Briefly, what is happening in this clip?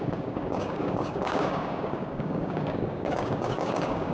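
Fireworks display: irregular bangs of bursting shells over constant crackling.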